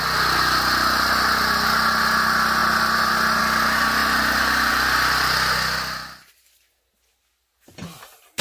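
Portable generator engine running at a steady, even speed, then cutting off suddenly about six and a half seconds in. A few short knocks follow near the end.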